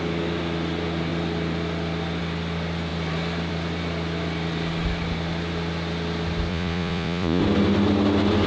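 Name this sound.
tractor engine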